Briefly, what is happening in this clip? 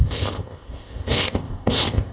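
A 13 mm wrench working the nut on a car battery's negative terminal clamp, loosening it to disconnect the battery.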